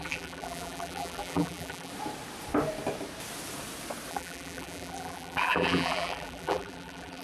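A beer can and a glass handled on a wooden table: a few light knocks, a faint fizz of beer foam, and a louder clatter with a hiss about five and a half seconds in.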